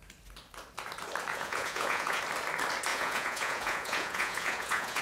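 Audience applauding. The clapping starts about half a second in and thins out near the end.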